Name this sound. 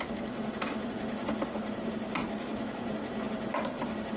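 MIG welder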